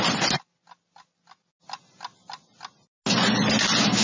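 A clock ticking faintly and evenly, about three ticks a second, over dead silence. Room noise cuts off sharply about half a second in and comes back near the end.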